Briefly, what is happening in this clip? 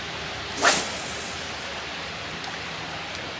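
A spinning rod being cast.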